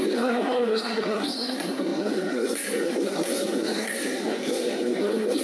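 Several sharp metallic clicks scattered through, from foil blades meeting during a fencing bout, over a murmur of voices in a large hall.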